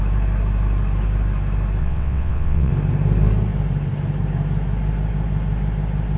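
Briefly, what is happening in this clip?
BMW M850i's 4.4-litre twin-turbo V8 idling steadily.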